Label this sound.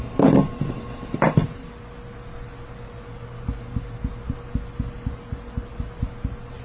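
paint marker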